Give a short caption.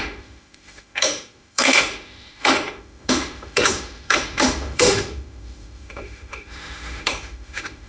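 Wrench work on the 13 mm bolt that holds a motorcycle mirror and hand guard to the handlebar.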